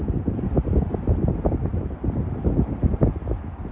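Car moving slowly, heard as a low, irregular rumble with wind buffeting on the microphone.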